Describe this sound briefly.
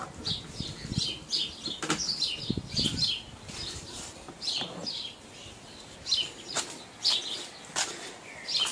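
Small birds chirping over and over, with a few sharp clicks.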